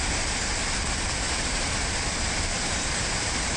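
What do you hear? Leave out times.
Steady outdoor ambience.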